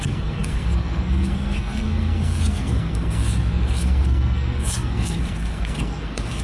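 Football trading cards and packs being handled: scattered soft clicks and rustles over a low rumble.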